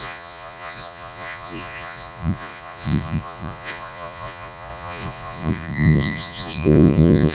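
Small birds chirping now and then, with a short steady whistled note about six seconds in, over irregular low thumps that get loudest near the end.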